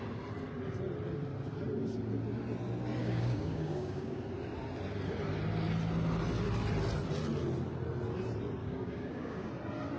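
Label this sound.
race car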